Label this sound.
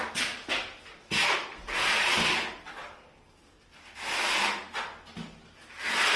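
trowel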